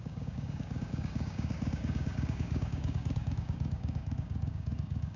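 Harley-Davidson Milwaukee-Eight 107 V-twin engine running at a steady, lumpy idle, growing a little louder about half a second in.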